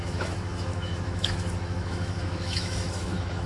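Close-up eating sounds of soft rice noodles and rice: wet squishy chewing and a few separate sharp mouth smacks, about one a second. A steady low hum runs underneath.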